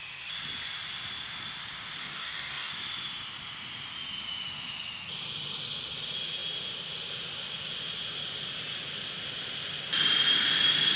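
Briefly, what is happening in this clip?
F/A-18 Hornet jet engines running on the ground at low power: a high turbine whine over a hissing rush, heard in several short clips joined by abrupt cuts.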